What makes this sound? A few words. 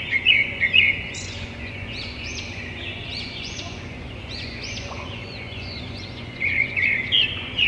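bird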